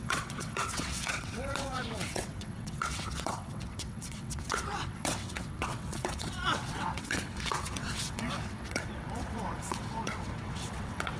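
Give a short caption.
Pickleball rally.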